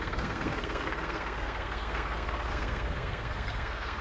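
Tractor engine idling steadily, a low, even rumble.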